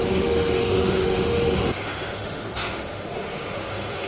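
Kitchen towel paper making machine line running: a steady mechanical hum with a few whining tones, which gives way about two seconds in to a quieter rumble. A short, sharp hiss comes a little past the middle.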